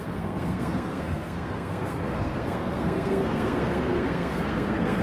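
Road traffic on a town street: a steady mix of passing engines and tyre noise that gradually grows louder.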